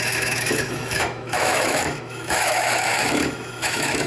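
Drill press boring a tap-drill hole for 3/4"-10 threads through 1-inch steel plate: the bit cutting with a rough, scraping noise over the steady hum of the motor. The cutting noise eases off briefly twice, about a second and a half and two seconds in.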